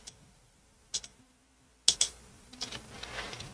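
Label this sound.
computer keyboard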